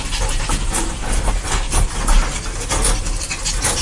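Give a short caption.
Puppies panting and snuffling as they play-wrestle.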